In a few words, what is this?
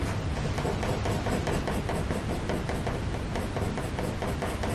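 coloured pencil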